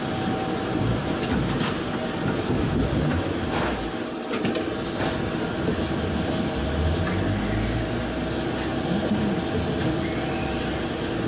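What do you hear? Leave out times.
Inside a Toronto streetcar: a steady electric hum and rumble, with a few sharp clacks of the wheels over the rails.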